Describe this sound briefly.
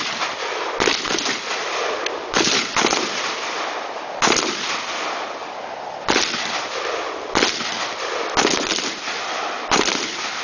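Rifle fire.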